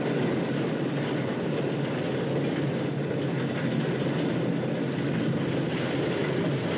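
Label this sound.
door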